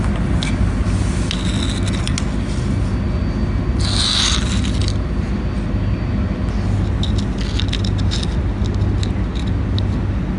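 Small clicks and taps of objects being handled, with one brief rustling scrape about three and a half seconds in, the loudest sound, over a low steady hum.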